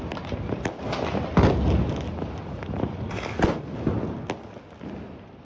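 Firecrackers going off: a run of sharp bangs at irregular intervals, the loudest about one and a half seconds in, over continuous crackling that fades toward the end.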